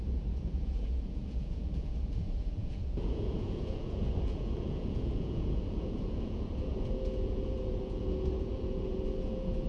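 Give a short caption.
CAF Urbos 3 tram heard from inside the passenger cabin while running.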